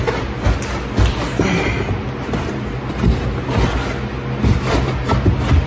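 A Hyundai Santa Fe's removable cargo-area storage tray being tugged and worked loose by hand: scattered light knocks, scrapes and rattles.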